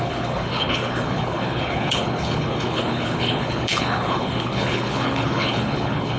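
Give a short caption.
Close-up eating sounds of a person chewing soft boiled banana.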